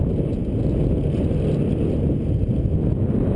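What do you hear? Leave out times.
Steady, loud wind rush buffeting a GoPro's microphone as a Brompton folding bike coasts fast downhill.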